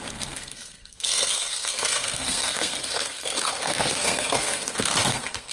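Rustling and light clinking as a whole rub-coated pig leg is lifted and turned over on a wire cooling rack over parchment paper. It starts about a second in and runs as a dense crackle of small clicks until just before the end.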